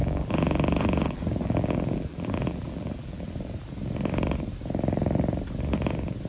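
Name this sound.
cat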